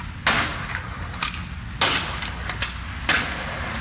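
Skateboard sounds: three loud, sharp clacks of the board against the ground, about a second and a half apart, with lighter knocks between them over a steady rolling noise from the wheels.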